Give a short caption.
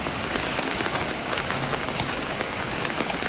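Steady rain falling, with scattered drops ticking sharply on nearby surfaces.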